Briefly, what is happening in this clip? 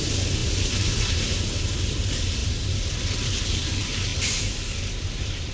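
Norfolk Southern double-stack intermodal freight train rolling past with its diesel locomotives.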